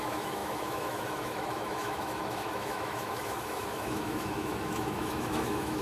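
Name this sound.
kitchen ambience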